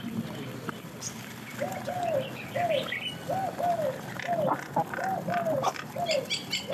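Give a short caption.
Chickens clucking while they feed.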